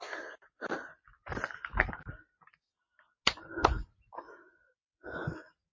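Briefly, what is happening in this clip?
A man breathing hard and unevenly while climbing a steep rocky slope, in short separate gasps and puffs, with a few sharp knocks or scrapes.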